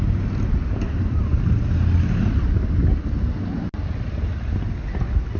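Wind buffeting a phone's microphone outdoors: a steady heavy low rumble, broken by a brief gap about three and a half seconds in.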